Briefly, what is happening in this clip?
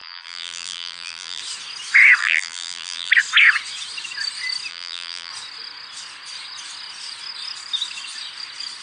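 Insects trilling steadily at a high pitch.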